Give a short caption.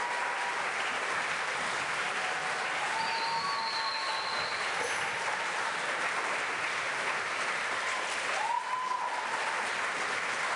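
Audience applauding steadily after a concert band performance, with a few brief high calls or whistles over it.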